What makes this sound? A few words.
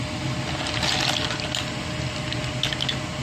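clam shells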